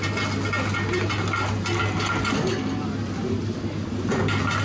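Convenience-store background: a steady low hum with faint distant voices and small clinks, and one brief louder sound about four seconds in.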